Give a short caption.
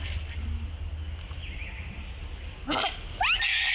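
Baby macaque crying.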